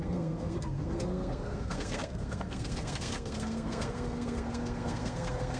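Suzuki Grand Vitara rally car's engine running hard, heard inside the cabin, its note rising and falling with throttle and gear changes over rough ground. A flurry of sharp knocks and rattles comes about two to three seconds in.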